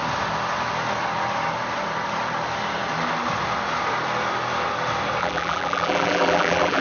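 Motorized treadmill belt running under a LEGO Technic Avtoros Shaman 8x8 model truck, with the model's electric motors and plastic gearing whirring steadily; it gets a little louder about five and a half seconds in.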